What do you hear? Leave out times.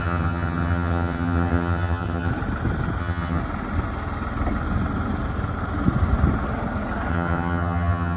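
New Holland 3630 tractor's diesel engine running under load as it pulls a disc harrow through the soil.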